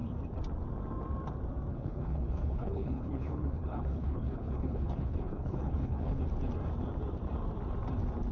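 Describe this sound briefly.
Dashcam audio from inside a moving car's cabin: a loud low rumble of engine and road noise.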